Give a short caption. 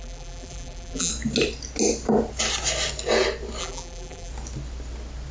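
Typing on a white Apple Magic Keyboard.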